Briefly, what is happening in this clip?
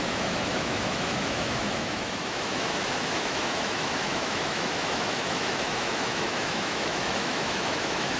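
Waterfall cascades on a mountain stream: white water tumbling over mossy boulders, a steady, loud rush of water.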